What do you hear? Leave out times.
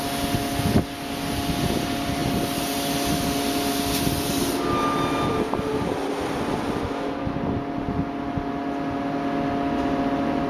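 Bar forging machine running.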